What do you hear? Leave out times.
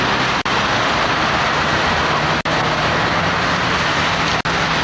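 Steady rush of road traffic.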